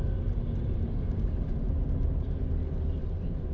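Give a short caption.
Cabin noise of a Mitsubishi Fuso Aero Ace highway coach under way: a steady deep rumble of the diesel engine and tyres.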